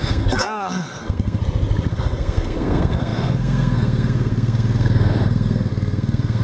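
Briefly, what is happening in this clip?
Royal Enfield Classic 350's single-cylinder engine running with a rapid, even pulse as the motorcycle pulls away and rides.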